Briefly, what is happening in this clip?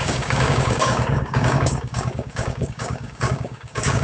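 Small single-cylinder mini bike engine pull-started on its recoil starter: two short bursts.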